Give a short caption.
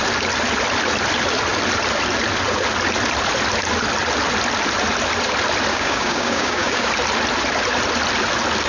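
Shallow rocky stream running over stones and through small riffles: a steady rush of water.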